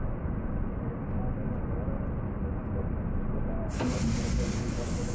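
Regional train running at speed, heard from inside the carriage as a steady rumble. About four seconds in, a knock and then a sudden loud rushing hiss set in and carry on past the end.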